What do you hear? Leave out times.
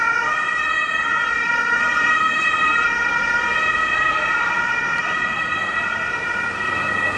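German ambulance two-tone siren (Martinshorn) alternating steadily between two pitches as the vehicle drives past.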